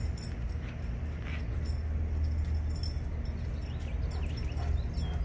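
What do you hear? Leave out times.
Dogs moving about on a concrete patio, with faint jingling of collar tags and a few short bird chirps over a steady low rumble.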